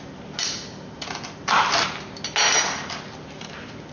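A chef's knife cutting crisp ladyfinger cookies on a wooden cutting board: three sharp knocks about a second apart, the middle one the loudest.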